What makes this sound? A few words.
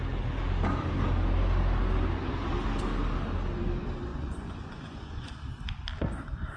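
car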